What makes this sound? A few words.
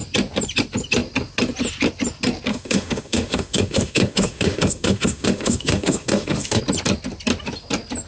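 backpack sprayer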